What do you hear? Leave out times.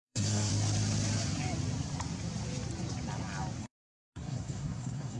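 Steady outdoor background noise like road traffic, with people's voices talking in the background.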